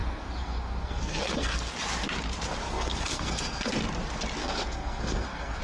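A handful of sharp knocks and clatters, the loudest about a second in, from wire mesh and wooden battens being handled against a wooden shed wall, over a steady low rumble.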